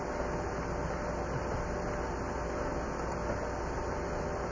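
Steady low hum with hiss: the background noise of the recording, with no other sound.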